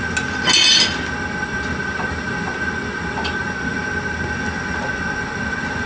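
A single short, ringing metallic clink of steel tongs striking metal about half a second in, over the steady hiss of a propane gas forge running on a low, gas-rich flame.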